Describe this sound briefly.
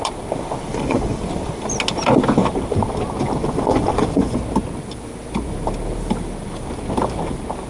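Suzuki Jimny crawling over a rocky riverbed track: low engine and tyre noise on loose stones, with sharp knocks and clicks now and then from stones and the body.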